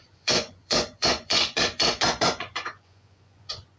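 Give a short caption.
A spoon knocking and scraping against a stainless steel mixing bowl while stirring stiff fruit cake mixture.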